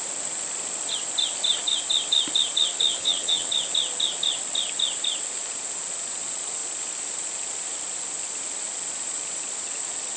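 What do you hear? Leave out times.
A steady, high-pitched drone of insects.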